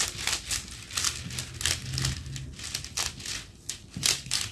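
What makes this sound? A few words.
plastic packaging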